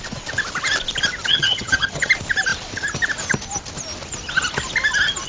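African wild dogs twittering: a run of many short, high chirping calls as the pups greet the returning adults and beg for food, with lower squeals near the end.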